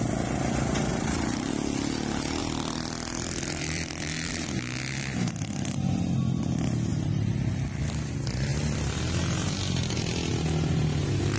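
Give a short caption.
Old pickup truck engine revving hard on a dirt racing circuit, its pitch rising and falling again and again as the truck accelerates and eases off.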